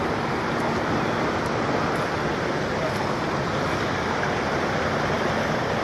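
Steady outdoor rushing noise, even throughout, with a faint low hum underneath.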